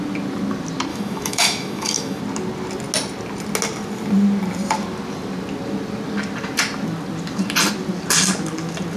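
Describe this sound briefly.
Crab-leg shells being snapped and cracked by hand, a series of irregular sharp cracks and clicks.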